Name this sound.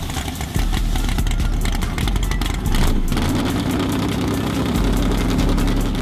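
car engine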